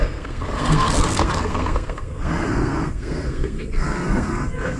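Heavy, rhythmic breathing of an angler straining against a big hooked carp, close to the microphone, with rustling and handling noise.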